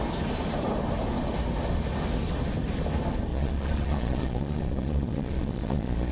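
Indian Railways passenger train running on the rails, a steady rumble and rattle of the coaches heard from the open window of a sleeper coach.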